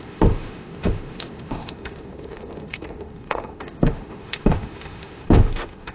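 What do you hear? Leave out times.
Sharp, irregular clicks and light taps of small objects being handled on a small wooden box at a table, about nine in all.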